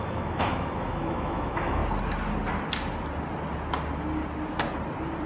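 Chinese chess (xiangqi) pieces tapping and sliding on the board as they are moved by hand. About six sharp clicks come irregularly, a half second to a second apart, with the loudest about two and a half seconds in.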